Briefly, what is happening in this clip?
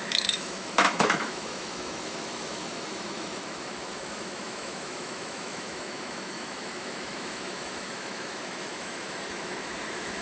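Cotton candy machine running with a steady whir as its heated spinning head throws out sugar floss.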